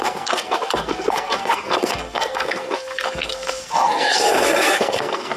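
Close-miked eating sounds: wet chewing and mouth clicks throughout, with one loud slurp about three and a half seconds in as food is sucked from a plastic cup held to the mouth.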